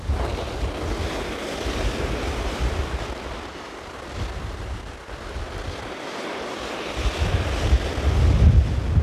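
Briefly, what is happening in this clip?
Sea surf breaking and washing up the beach, with wind buffeting the microphone in gusts.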